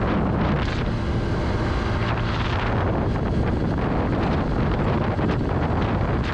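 Wind rushing and buffeting over the microphone of a motorcycle at road speed, with the Honda XR150L's single-cylinder engine running steadily underneath.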